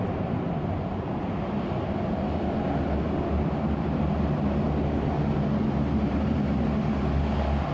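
Lockheed C-130 Hercules' four turboprop engines running loudly as it rolls along the runway after landing: a steady rush of noise over a low propeller hum. It cuts off suddenly near the end.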